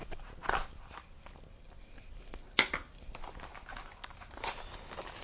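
Plastic shrink wrap crinkling and crackling as it is torn and peeled off a cardboard trading-card box, in scattered sharp crackles.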